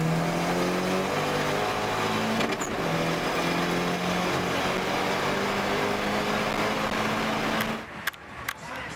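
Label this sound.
car engine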